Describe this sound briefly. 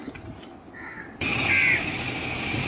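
A few bird calls on a quiet street.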